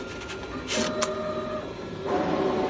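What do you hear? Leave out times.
SAGA ASC1907 decal cutting plotter at work, its motors driving the cutting head and feed rollers. Scattered clicks give way to short stepped tones.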